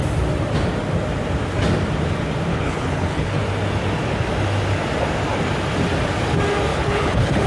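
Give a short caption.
Steady low rumble of semi-truck diesel engines running at a truck-stop fuel island.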